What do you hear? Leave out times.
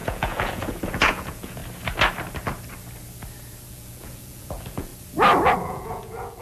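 A dog barking: a run of short, irregular barks.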